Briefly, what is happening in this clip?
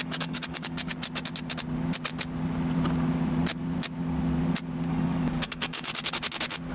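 Workshop noise during welding of stainless steel sheet panels: a steady hum with rapid clicks and short crackling bursts.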